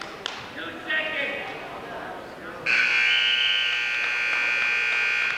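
Scoreboard timer buzzer sounding one loud, steady blast of about three seconds, starting halfway through and cutting off suddenly, marking the end of a wrestling period. Shouting voices come before it.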